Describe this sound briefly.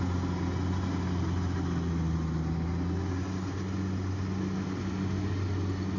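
Kubota DC-60 combine harvester's V2403 four-cylinder diesel engine running steadily under load as the machine cuts and threshes rice.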